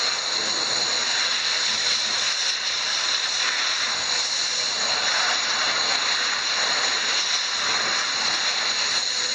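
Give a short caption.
Hose-type pet grooming dryer blowing a steady rush of air with a constant high-pitched whine, drying a long-haired cat's coat.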